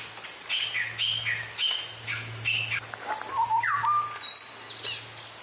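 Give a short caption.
Wild birds calling at a marsh pond.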